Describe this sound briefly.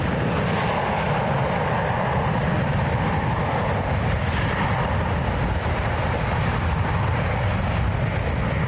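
Boeing 757's twin jet engines spooling up for takeoff.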